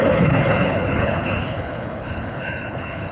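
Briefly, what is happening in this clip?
The tail end of a long Union Pacific intermodal train, flatcars loaded with trailers and containers, rolling away on the rails, its wheel and car noise fading steadily into the distance.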